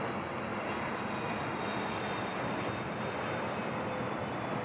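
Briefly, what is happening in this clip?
A Boeing 777F freighter's two General Electric GE90 turbofans on final approach to landing: a loud, steady jet roar with whining tones that slowly fall in pitch as the aircraft passes and flares over the runway.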